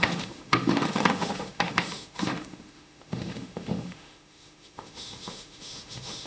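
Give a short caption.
Small plastic toy figures being handled and set down on a tabletop by hand: irregular rubbing and scraping with a few light taps and clicks.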